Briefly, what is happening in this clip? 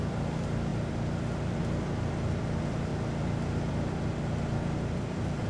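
Stick-welding arc crackling steadily as the electrode burns along a steel plate, over the steady drone of an engine running nearby.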